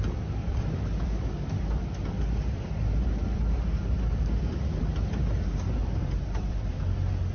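Ford 4x4 driving slowly along a rutted dirt track: a steady low rumble of the engine and tyres, with faint clicks and rattles now and then.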